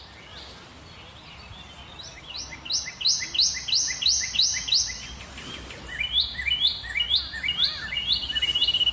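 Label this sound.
bird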